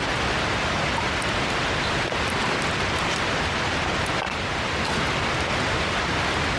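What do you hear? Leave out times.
Steady rushing of a river, with scattered sharp crackles and pops from a burning wood bonfire.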